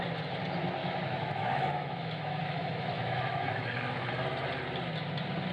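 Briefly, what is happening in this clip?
Rock-racing buggy's engine running at a loud, steady level, the revs rising and falling as it crawls over boulders.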